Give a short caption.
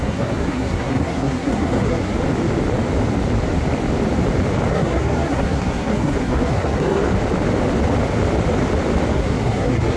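Ocean surf breaking and washing up over the shallows in a steady rush, with wind rumbling on the microphone.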